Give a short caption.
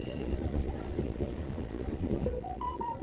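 Metre-gauge heritage train carriages running on the track, heard from aboard: a steady low rumble with the clickety-clack of the wheels.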